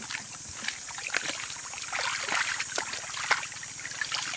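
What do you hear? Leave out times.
Muddy water sloshing and splashing as a plastic basket is scooped through a shallow puddle, with water trickling out through the basket; the splashes come irregularly, a few louder than the rest.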